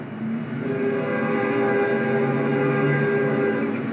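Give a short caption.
Union Pacific locomotive's Nathan K5HL five-chime air horn sounding a series of blasts.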